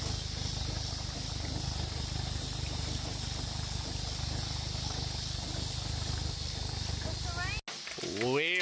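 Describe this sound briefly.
Outboard jet motor on a jon boat running at low idle speed, a steady low hum.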